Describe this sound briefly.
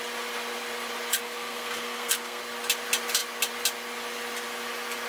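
Wood lathe spinning a cherry wood blank with a steady hum.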